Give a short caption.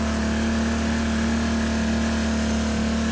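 ATV engine running at a steady cruising speed under way, its pitch holding level.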